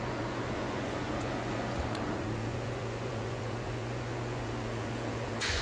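Steady low hum and rail noise inside an R160A subway car as it slows into an elevated station and stops. A short loud burst of noise comes near the end.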